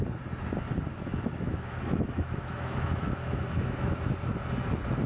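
Ultra Heavy Lift Amphibious Connector (UHAC) tracked amphibious vehicle running, a steady low engine drone as it crawls over the ground, with wind buffeting the microphone in irregular gusts.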